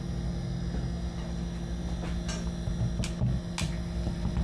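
Bosch GWS 9-125 S angle grinder's motor running with a steady hum, with two sharp clicks about three seconds in. The grinder stays on with no way to switch it off, which the repairer puts down to a faulty on/off switch.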